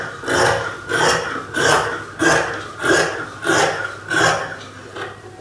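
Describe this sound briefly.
Scissors snipping through fabric along a marked cutting line.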